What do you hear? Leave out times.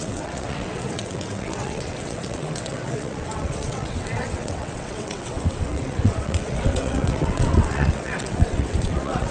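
Rain falling on a wet paved square, a steady hiss with light patter, under a faint murmur of distant voices.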